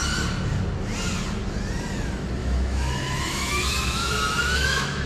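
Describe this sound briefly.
GEPRC Cinelog35 cinewhoop's brushless motors and ducted propellers whining.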